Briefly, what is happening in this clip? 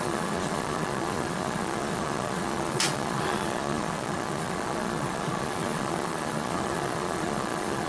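A steady mechanical hum throughout, broken by a few sharp clicks from handling a break-barrel air rifle.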